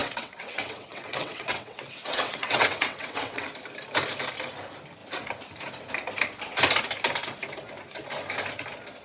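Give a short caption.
Rod table hockey game in play: rapid clattering and knocking of the rods, plastic players and puck in the wooden table, coming in bursts with short lulls.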